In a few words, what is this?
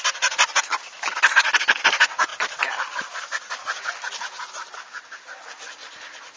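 dog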